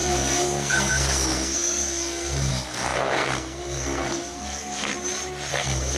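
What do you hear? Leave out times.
Electric RC helicopter (Mikado Logo 700) in 3D flight.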